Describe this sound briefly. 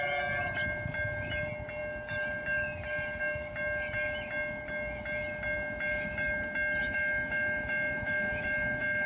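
Level-crossing warning bell ringing steadily, with wind buffeting the microphone.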